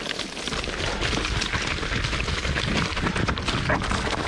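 Wind rumbling on the microphone of a mountain bike ride, with the bike's tyres and frame clattering over a rough trail; it gets louder about half a second in.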